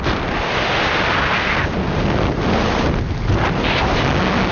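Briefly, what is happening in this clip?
Wind buffeting the microphone during a parachute descent.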